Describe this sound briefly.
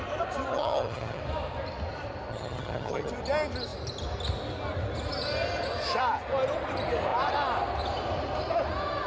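Basketball game in a gym hall: a ball bouncing on the hardwood court, short sneaker squeaks from players running and cutting, and players and spectators calling out, all echoing in the large hall.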